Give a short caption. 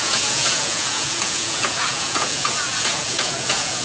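Noodles sizzling on a hot flat steel griddle as they are stir-fried.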